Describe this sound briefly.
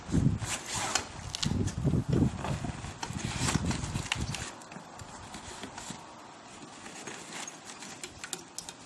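Clicks, rattles and knocks of a folded Birdy bicycle's metal frame, pedals and handlebar being shifted and pressed into a fabric travel bag.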